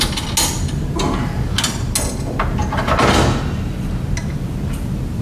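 Metal racking bracket of an SR-U remote racking system being unlatched and lifted off a switchgear cubicle: several sharp clicks and knocks, with one louder metallic clank about three seconds in.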